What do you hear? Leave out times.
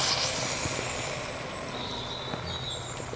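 Omelette batter poured into hot oil in a cast-iron pan. It sizzles suddenly as it hits the oil.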